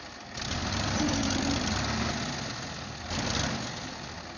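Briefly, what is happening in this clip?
Ghazi tractor's diesel engine running hard under load as its rear blade drags through heavy soil.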